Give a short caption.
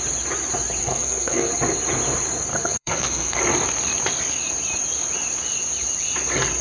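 Insects calling: a steady, high-pitched continuous trill.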